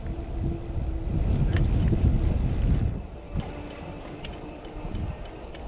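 Low wind rumble buffeting the microphone, loudest from about one and a half to three seconds in, over a faint steady hum and a few small clicks.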